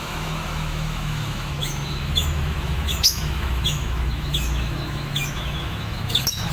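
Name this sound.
lovebird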